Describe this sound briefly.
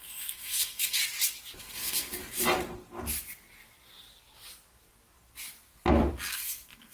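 Gloved hands turning and handling a rusty hatchet: soft rubbing and rustling of the rubber gloves against the rusted steel head and grip.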